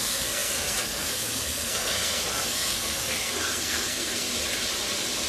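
Steady hiss and sizzle of pans cooking on a stovetop, with water coming to the boil.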